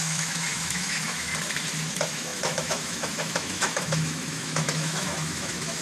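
Diced chicken sizzling in hot oil in a non-stick wok, starting to turn golden. It is stirred with a steel spoon, and a run of sharp clicks against the pan comes in the middle.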